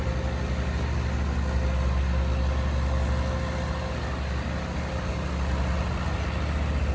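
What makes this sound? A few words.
diesel engine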